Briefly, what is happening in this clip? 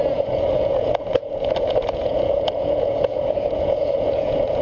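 Steady, muffled rush of wind and rolling noise picked up by a camera on a cyclocross bike's handlebars as it rides over a grass course. A few brief gaps break the noise along the way.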